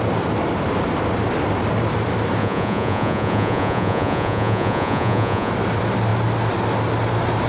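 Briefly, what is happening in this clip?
KiHa 183-5200 series diesel railcar train running past and pulling away from the platform.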